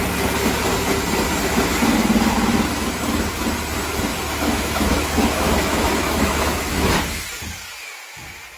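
Corded reciprocating saw running and cutting through a plywood wall, a steady loud buzz of the blade that stops near the end.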